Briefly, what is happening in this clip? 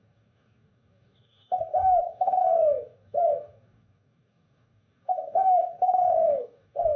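Dove cooing.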